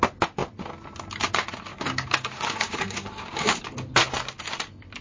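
A few sharp clicks, then dense crinkling and crackling of clear plastic packaging as an action figure is pulled from its box in its plastic tray and bag.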